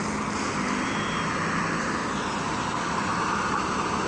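Steady street traffic noise, with a vehicle engine hum in the first second or so.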